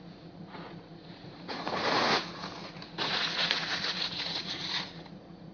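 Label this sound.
cutlery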